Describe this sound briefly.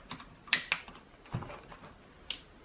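Sharp clicks and a duller knock of a cast-metal Toyota 4A-GE throttle body and its plastic throttle position sensor being handled by gloved hands and set down on a paper-covered bench.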